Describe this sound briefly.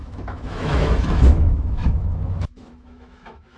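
Wooden bench sections knocking and scraping against each other as they are lifted and set in place.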